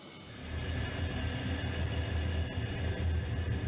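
Jet engine of a Lockheed U-2 running steadily: a low rumble with a thin high whine on top, building over the first second.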